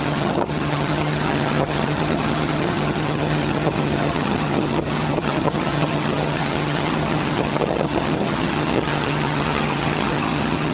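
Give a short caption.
Wind buffeting the microphone on the open top deck of a cruise ship, a loud, steady rush.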